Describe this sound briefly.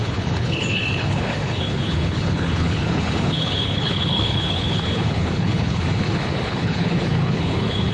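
Steady low rumble of street traffic, with a few short high-pitched tones over it.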